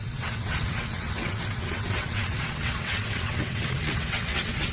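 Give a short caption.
Gloved hand scrubbing a stone tub ledge with a sponge pad: a faint, steady rubbing over a low hum.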